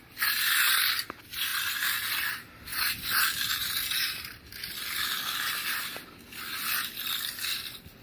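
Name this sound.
concrete trowel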